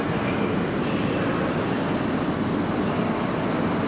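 EP07 electric locomotive hauling a passenger train as it rolls slowly into the platform, a steady rumble of wheels and traction equipment.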